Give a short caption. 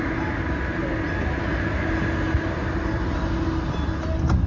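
Steady hum and rush of a Siemens-built Guangzhou Metro Line 1 train standing at a station with its doors open, with a constant low tone.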